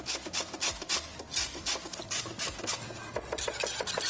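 Lemon zest being grated on a fine metal rasp grater, in quick repeated scraping strokes of about three or four a second. A louder steady hiss comes near the end.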